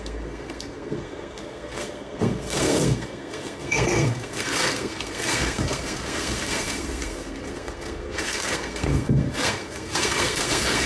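Plastic courier mailer being cut open with a knife and handled: irregular short bursts of crinkling and rustling, busiest near the end as the bag is pulled off a cardboard box.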